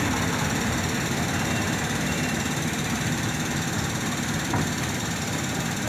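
Passenger train slowly pulling into a station, heard from inside a coach: a steady low rumble from the wheels and running gear, with one sharp knock about four and a half seconds in.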